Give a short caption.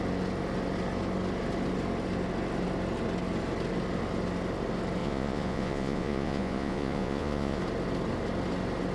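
TroyBilt riding lawn mower engine running steadily under load while the mower drives and cuts grass.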